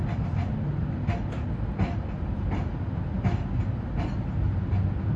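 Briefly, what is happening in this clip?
MBTA Green Line light rail train running on its rails, heard from inside the car: a steady low rumble with irregular sharp clicks and knocks from the wheels and track.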